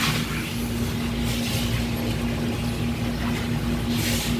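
A steady low mechanical hum, like a motor running, holding one even tone, with brief soft hisses about half a second in and near the end.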